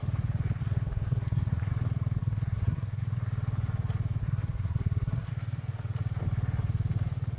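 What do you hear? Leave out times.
Tuk tuk's motorcycle engine running steadily as it rides along, a low even drone with no revving.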